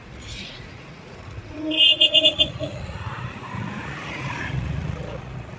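Street traffic: the low, steady running of passing vehicle engines, among them a motorcycle and a diesel dump truck going by close. About one and a half seconds in comes a brief, loud, high-pitched pulsing beep, the loudest sound.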